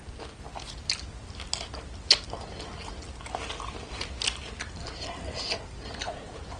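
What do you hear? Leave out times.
Close-miked eating sounds: wet chewing and crunching of raw leafy greens and jumbo shrimp, with many short, sharp crunchy bites.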